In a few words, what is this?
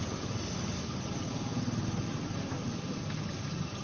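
engine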